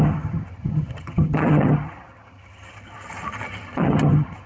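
Cut logs dropped one at a time onto a small trailer already piled with logs: three heavy wooden thuds about two seconds apart, with lighter knocks in between.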